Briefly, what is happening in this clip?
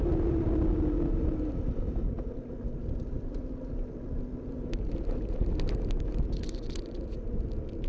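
Wind noise and road rumble on a camera riding a moving vehicle.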